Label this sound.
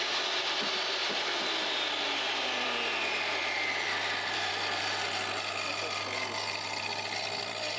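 table saw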